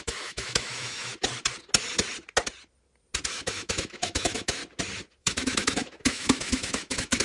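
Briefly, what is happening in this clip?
Compressed-air paint spray gun hissing as it sprays 2K high-build primer, in many short bursts that start and stop abruptly.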